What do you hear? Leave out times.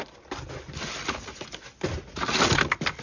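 Rummaging through a garbage bin.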